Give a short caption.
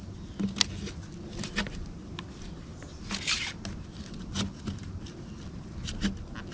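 Plastic trim removal tools scraping and clicking against a light housing as it is pried off a painted truck cap, the adhesive tape under it slowly giving way. The sound is an irregular run of short scrapes and clicks.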